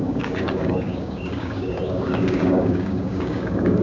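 Outdoor ambience: birds calling faintly over a steady low rumble, with a couple of faint ticks about half a second in.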